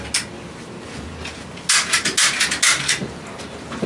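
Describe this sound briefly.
A series of sharp taps and knocks.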